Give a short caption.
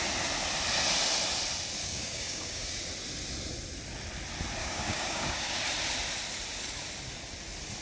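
Small waves breaking and washing up the sand at the water's edge, swelling and easing as each one comes in, with wind rumbling on the microphone.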